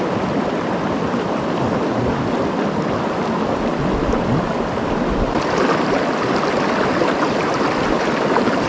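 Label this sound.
river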